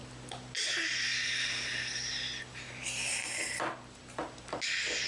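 A young child making breathy, hissing blowing noises: three long hisses, the first about two seconds long, with a few small clicks between them.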